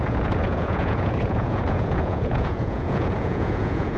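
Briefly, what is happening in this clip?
Steady rush of wind buffeting the microphone of a camera at the window of a moving car, over the car's running noise.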